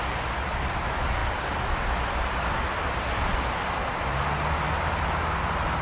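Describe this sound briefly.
Volkswagen Caravelle T6's 2.0 TDI four-cylinder turbodiesel running as the van drives slowly at low speed.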